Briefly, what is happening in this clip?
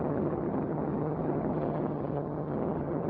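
Wind from a paraglider's flight buffeting a handheld camera's microphone.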